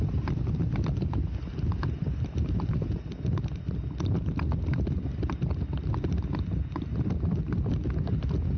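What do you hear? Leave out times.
Bicycle rolling over paving stones and asphalt: a steady low rumble with many small, irregular clicks and rattles as the bike and its mounted camera go over the joints in the paving.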